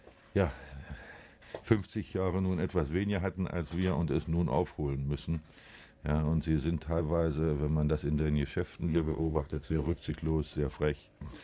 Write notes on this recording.
Produktion: Deutschlandradio Kultur/Norddeutscher Rundfunk 2009